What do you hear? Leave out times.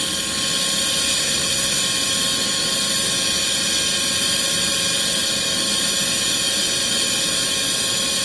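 Air-fed spray gun with glass-fibre chopper running steadily.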